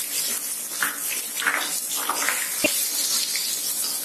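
Chopped onion sizzling in hot oil in a nonstick pan while a spatula stirs it, with one sharp tap of the spatula about three seconds in.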